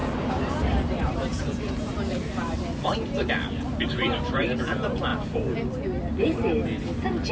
Soundscapes > Urban
London Tube Sounds
Recorded this on the tube back home, you'll hear the iconic London's underground chaos.
Announcement, Record, Station, Tube, Urban